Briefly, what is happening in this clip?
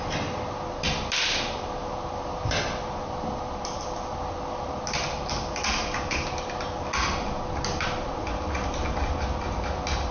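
Irregular light clicks and taps of clear acrylic and metal clock-kit parts being handled and fitted together by hand, a dozen or so spread out.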